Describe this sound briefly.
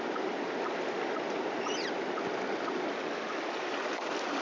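Vehicle driving through shallow floodwater on a road.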